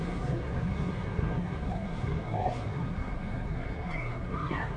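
Steady low rumble of a moving bus's engine and road noise heard from inside the vehicle. Near the end, two short rising-then-falling calls sound over it.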